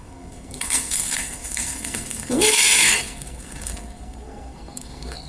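Crunching bites of crisp toast being chewed, a run of crackly crunches. About halfway through comes a brief, louder sound with a rising hum.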